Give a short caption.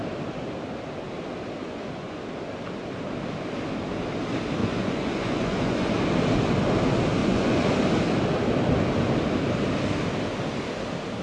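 Sea surf breaking and washing among shoreline rocks.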